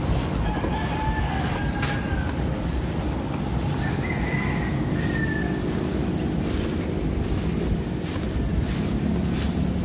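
Rural outdoor ambience: an insect chirping in a steady rhythm of short, high chirps, a few a second, thinning out in the second half. Two brief bird whistles come in the first half, over a low steady rumble.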